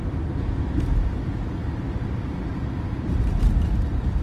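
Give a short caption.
Car driving through a road tunnel, heard from inside the cabin.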